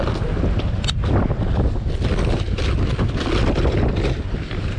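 Wind buffeting the microphone: a steady low rumble with gusty noise over it, and a sharp click about a second in.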